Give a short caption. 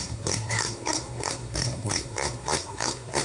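Fingernail scratched along the teeth of a plastic comb held close to a microphone.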